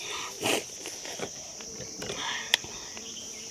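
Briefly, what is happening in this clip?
A steady, high-pitched chorus of insects, with scattered small clicks and knocks over it.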